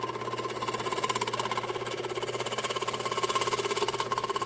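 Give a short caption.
1950s Delta Rockwell Homecraft scroll saw running steadily, its reciprocating blade cutting through aluminum plate.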